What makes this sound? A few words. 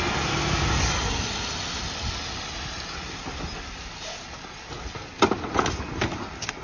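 garbage truck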